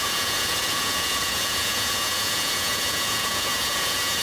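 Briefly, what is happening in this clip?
RT-160 core drill running steadily, its core bit grinding into Poroton brick, with a dust vacuum running alongside.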